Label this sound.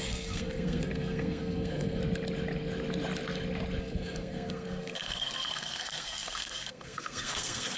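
trolling motor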